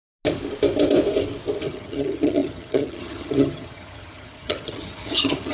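Small clicks and scrapes of a hand fitting a 16-gauge stranded wire into a fuse holder on a DIN rail, starting after a short stretch of total silence.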